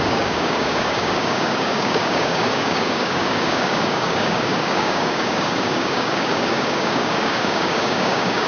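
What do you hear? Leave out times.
Mountain river flowing: a steady, even rush of water with no breaks or changes.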